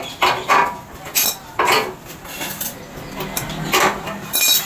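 Metal parts and hand tools clinking and knocking against the steel wheel axle and frame of a tricycle sidecar: about seven separate sharp metallic knocks, the last few near the end ringing briefly.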